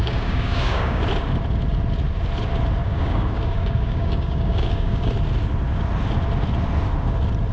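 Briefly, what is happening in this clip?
Steady wind and road rumble from a camera carried on a moving bicycle.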